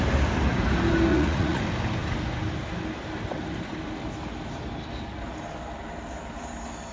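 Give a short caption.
A diesel test train with a Class 37 locomotive at each end passing close by: the English Electric V12 diesel of the leading locomotive swells to a loud peak as it passes.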